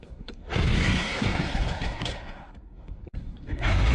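Electric reciprocating saw with a short metal-cutting blade cutting through the thick rubber sidewall of a large tire. It starts up loudly about a second in, dies away near three seconds, and starts cutting again just before the end.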